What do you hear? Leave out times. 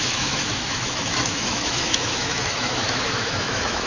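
Hornby OO scale Murdoch model locomotive running on the track.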